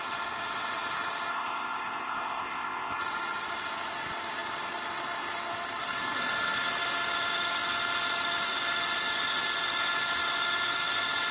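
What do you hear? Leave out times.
Metal lathe running under power with a steady whine, its insert tool cutting a pulley blank.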